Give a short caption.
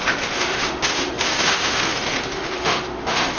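Aluminum foil crinkling and crackling as it is crumpled and pressed by hand around a tin can, an irregular rustle with many small crackles and brief pauses.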